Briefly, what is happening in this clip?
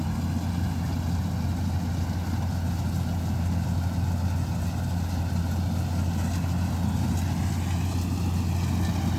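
Kubota DC-95 combine harvester's diesel engine running steadily under load as it harvests rice, with a deep, even hum.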